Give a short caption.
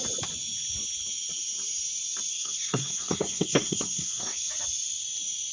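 A steady, high-pitched insect chorus with a slight pulsing shimmer, broken by a few short knocks and clicks.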